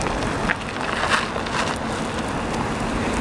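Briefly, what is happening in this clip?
A compact Ford SUV driving slowly up at low speed, under steady wind noise buffeting the microphone.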